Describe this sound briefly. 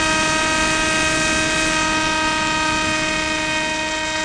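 Electric motor of an AXN Floater RC plane whining steadily at constant pitch, heard through the plane's onboard keychain camera, with wind rushing over the airframe.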